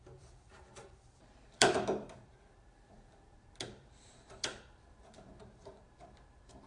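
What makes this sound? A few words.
chisel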